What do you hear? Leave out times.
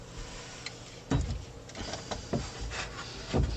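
Light knocks, taps and rattles of hand tools and a reel of solder being handled and set down on a wooden baseboard shelf.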